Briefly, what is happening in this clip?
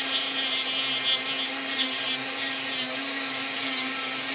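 Handheld rotary tool with a small sanding drum running steadily at a high-pitched whine as it sands a curved groove into maple wood. The pitch wavers slightly when the drum is pressed into the wood.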